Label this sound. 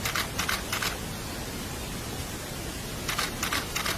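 clicks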